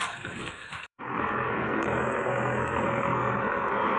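Diesel engine noise from earthmoving machinery. After a brief dropout about a second in, a Caterpillar 424 backhoe loader's engine runs steadily and much louder, close by.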